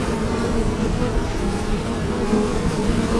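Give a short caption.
A crowd of honeybees buzzing at the hive entrance as they fly in and out: a steady, many-voiced hum of wingbeats that wavers slightly in pitch.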